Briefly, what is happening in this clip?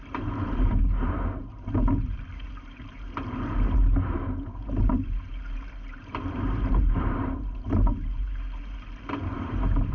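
Single racing scull being rowed.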